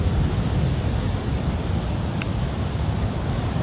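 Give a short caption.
Ocean surf breaking steadily on a beach, mixed with wind rumbling on the microphone.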